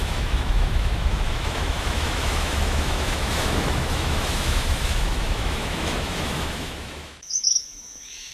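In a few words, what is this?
waves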